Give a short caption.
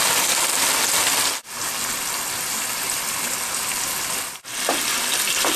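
Halved cherry tomatoes and garlic sizzling in oil in a frying pan over high heat while their juices cook down.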